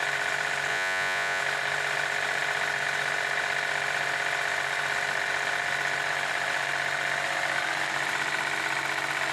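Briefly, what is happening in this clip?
A motor running steadily, with an even hum under a higher whine.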